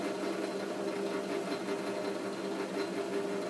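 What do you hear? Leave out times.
South Bend lathe running steadily under power while single-point threading a 1-inch UNS thread.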